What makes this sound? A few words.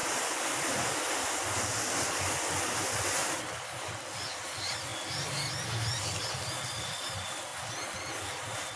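fire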